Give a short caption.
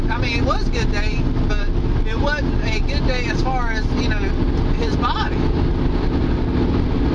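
Steady engine and road noise inside the cabin of a moving car, with a man's voice talking over it.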